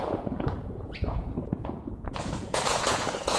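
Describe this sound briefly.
Fireworks going off in a continuous barrage of overlapping bangs and crackles, with no pause.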